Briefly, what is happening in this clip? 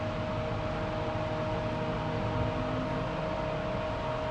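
Steady machinery hum over an even hiss, like large ventilation fans or generators running, with a few constant tones and no change throughout.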